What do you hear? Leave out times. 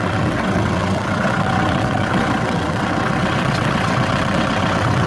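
Kubota M6040SU tractor's four-cylinder diesel engine running steadily under load while it pulls a disc plough through dry soil.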